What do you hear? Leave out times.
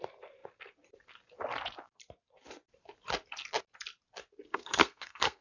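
Close-up eating sounds.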